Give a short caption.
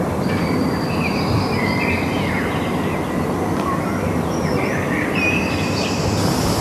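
Outdoor ambience: a steady background hiss with small birds chirping on and off throughout.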